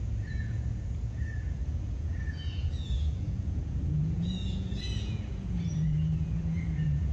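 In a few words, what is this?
bird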